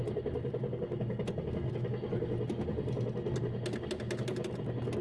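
Bafco helicopter kiddie ride running: its drive motor and mechanism give a steady rhythmic mechanical hum as the ride moves, with a few sharp clicks about three and a half seconds in.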